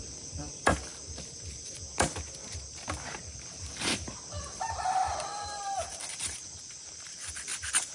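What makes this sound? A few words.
chopping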